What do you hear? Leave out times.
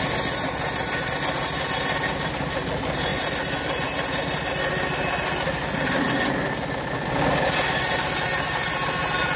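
Engine-driven homemade bandsaw mill running steadily while teak and acacia boards are fed through the blade.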